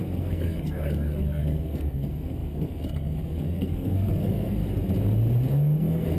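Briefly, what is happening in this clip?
Rock-crawling 4x4's engine pulling at low revs up a rock ledge.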